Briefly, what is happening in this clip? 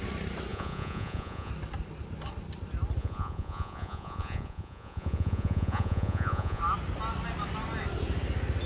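Honda Wave 110 motorcycle's small single-cylinder four-stroke engine running as it is ridden along the road.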